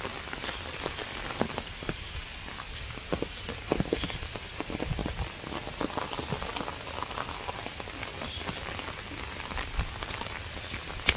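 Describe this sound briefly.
Steady rain falling, with many scattered drops striking close by.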